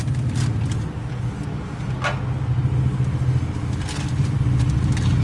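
Steady low rumble of moving air buffeting the microphone, with a few sharp clicks of metal tongs setting a skewer on the grill grate.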